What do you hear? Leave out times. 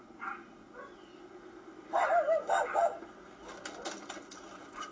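A dog barking.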